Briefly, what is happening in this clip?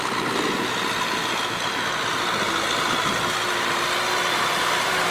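Kubota farm tractor's diesel engine running steadily as it pulls a disc plough through deep flooded mud, its pitch wavering slightly.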